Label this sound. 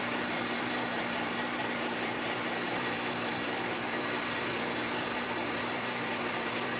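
machinery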